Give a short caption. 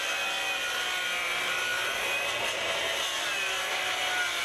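Corded circular saw making a long rip cut lengthwise through a wooden board, taking it down to 10 inches wide. A couple of clicks.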